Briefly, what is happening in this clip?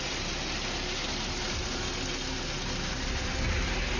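Mobile asphalt hot mix plant running: a loud, steady mechanical din over a low hum, from conveyors, the aggregate screen and the rotating dryer drum working together.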